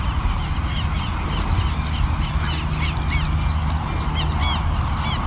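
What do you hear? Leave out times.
Birds calling over and over in quick, short, harsh calls.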